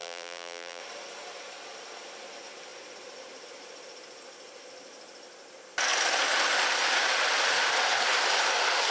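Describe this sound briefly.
A Gauge 1 live-steam model train running along its track.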